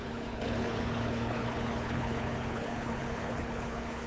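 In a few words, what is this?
cooling fan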